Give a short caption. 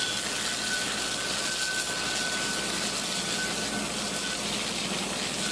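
High-pressure water jet spraying onto high-voltage transmission-line insulators, a loud steady hissing rush, during insulator washing.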